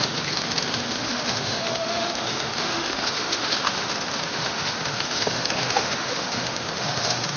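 Hot oil sizzling and crackling steadily as several pieces of food deep-fry in a large pot.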